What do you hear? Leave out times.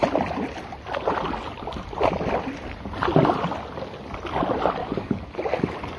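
Kayak paddle strokes.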